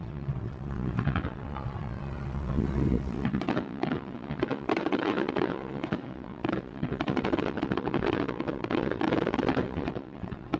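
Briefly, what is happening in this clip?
Fireworks display.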